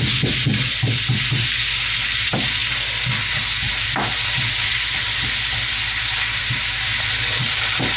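Diced onion sizzling in hot oil in a frying pan, stirred with a wooden spatula that knocks against the pan: a quick run of taps in the first two seconds, then single knocks now and then over the steady sizzle.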